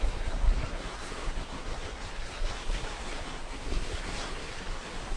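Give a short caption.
Rough sea surf breaking and washing against low rocky cliffs, a continuous rushing noise. Strong wind buffets the microphone with a low rumble.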